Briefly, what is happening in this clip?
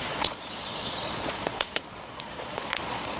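Axe strikes on wood.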